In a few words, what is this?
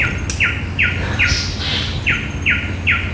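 bird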